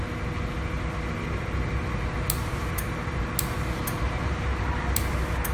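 Steady low hum and hiss with a faint steady tone, and three pairs of soft, high-pitched ticks, the two ticks of each pair about half a second apart, in the second half.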